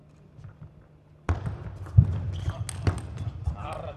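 Table tennis rally: the celluloid-type plastic ball clicks sharply off rubber-faced rackets and the tabletop, several hits a second, starting about a third of the way in after a quiet pause. Low thuds of the players' feet sound among the hits.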